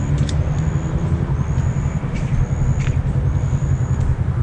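Steady low rumble that wavers in loudness, with a faint high-pitched chirp repeating about once a second.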